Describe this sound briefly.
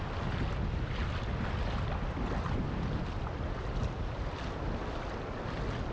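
Ocean surf washing onto the beach, with wind buffeting the microphone in a heavy low rumble.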